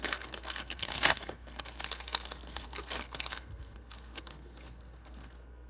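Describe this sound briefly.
Foil wrapper of an Upper Deck Synergy hockey card pack being torn open and crinkled as the cards are worked out.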